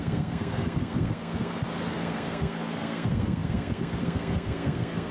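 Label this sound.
boat motor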